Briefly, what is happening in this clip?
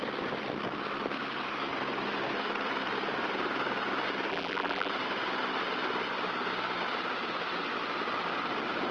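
Eurocopter AS350 B2 helicopter running on the ground with its main rotor turning: a steady, loud turbine whine and rotor noise.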